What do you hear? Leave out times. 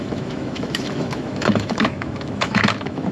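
Handling clatter of a folding electric kick scooter being unfolded and stood up on a concrete dock, with gear handled in an inflatable dinghy alongside.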